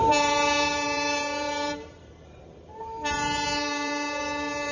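The Darjeeling Himalayan Railway toy train's diesel locomotive sounding its horn twice, two long steady blasts, the second a little longer, as a warning while the train crosses a road.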